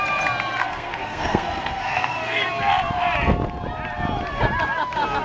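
Crowd of spectators shouting and cheering, many voices overlapping at once.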